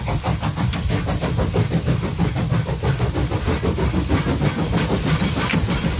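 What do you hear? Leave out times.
Fast, steady chugging like a steam train, with a hiss on top.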